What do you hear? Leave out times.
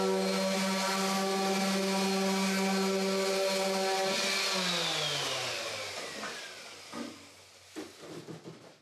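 Random orbital sander running steadily on a plywood board top.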